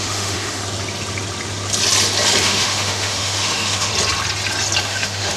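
Water pouring in a steady stream into a cooking pot of fried chickpeas and masala, louder about two seconds in, over a steady low hum.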